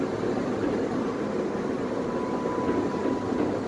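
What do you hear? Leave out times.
Tatra T3SU tram running along the track, heard from aboard: a steady rumble of wheels and running gear.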